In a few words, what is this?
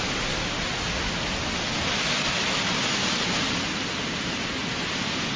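wind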